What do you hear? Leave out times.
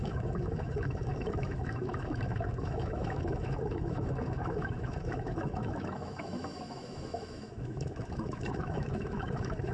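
Scuba regulator breathing heard underwater.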